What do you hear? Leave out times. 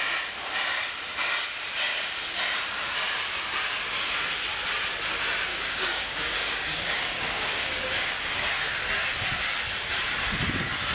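Merchant Navy Class steam locomotive letting off steam: a loud, continuous hiss.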